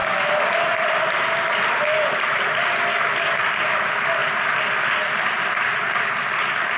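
Sustained applause from a large seated audience, steady and even throughout.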